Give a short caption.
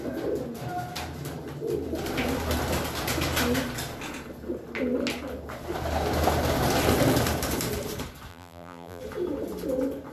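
Domestic pigeons cooing over and over, several birds at once, with scattered clicks and brief rustling noise in between.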